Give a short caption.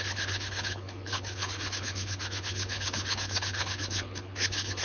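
A small wooden axe handle being hand-sanded with sandpaper, a steady run of quick back-and-forth rubbing strokes over a steady low hum.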